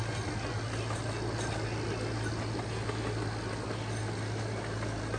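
Miniature park train running along the track, heard from an open passenger car: a loud, steady low engine drone over the rumble and rattle of the cars' wheels on the rails.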